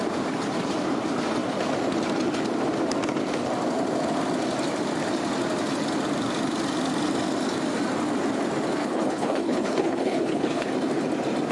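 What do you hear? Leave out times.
A 10¼-inch gauge miniature railway train running steadily, heard from an open passenger carriage: a continuous rolling rumble of the wheels on the track with occasional light clicks.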